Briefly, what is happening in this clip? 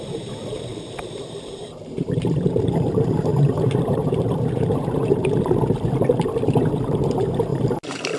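Underwater rush and gurgle of scuba divers' exhaled regulator bubbles, in louder and quieter stretches that change abruptly several times.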